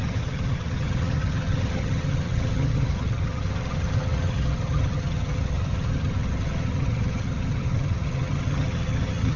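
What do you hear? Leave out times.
Off-road vehicle engine running steadily with a heavy low rumble, its level even throughout.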